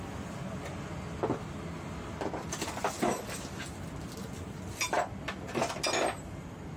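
Metal parts of a long-reach pneumatic air scaler knocking and clinking against its hard blow-moulded plastic carrying case as they are set into it. The knocks come in scattered clusters, loudest about three and five and a half seconds in, over a steady low hum.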